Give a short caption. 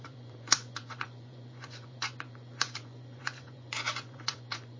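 Kitchen knife chopping cucumber on a plastic cutting board.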